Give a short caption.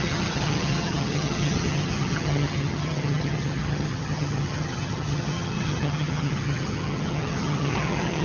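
Street traffic.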